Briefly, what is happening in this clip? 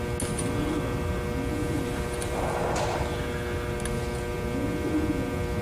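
Steady electrical hum.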